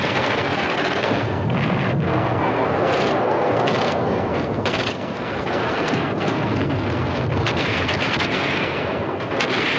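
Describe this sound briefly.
Battle noise: a continuous loud rumble of explosions and gunfire, with a few sharp cracks standing out.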